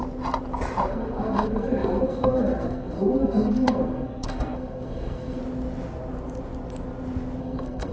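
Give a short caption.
A robot arm's side cover being handled and fitted into place.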